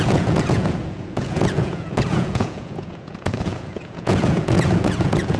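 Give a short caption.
Daylight fireworks barrage.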